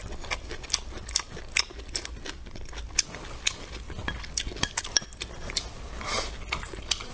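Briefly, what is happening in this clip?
Close-miked chewing of a mouthful of rice with stir-fried pork, celery and greens, with many small wet crunches and clicks.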